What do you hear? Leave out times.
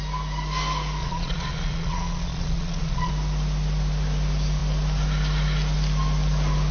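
Steady low electrical hum from the auditorium's sound system, growing gradually louder, with faint scattered murmurs in the room.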